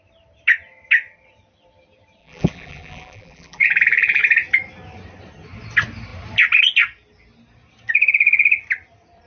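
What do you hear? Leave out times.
Female yellow-vented bulbul calling to draw a male.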